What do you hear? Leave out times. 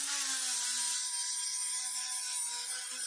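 Electric angle grinder with an abrasive disc grinding rust off the steel blade of an old meat cleaver: a steady, loud motor whine with grinding hiss, its pitch wavering slightly as the disc is pressed on the metal.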